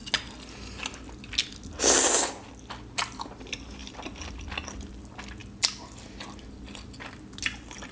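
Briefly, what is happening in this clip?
Close-miked eating of ramen noodles and pan-fried dumplings: noodle slurps and chewing with wet mouth clicks and smacks throughout, and a few louder slurps spread across the stretch.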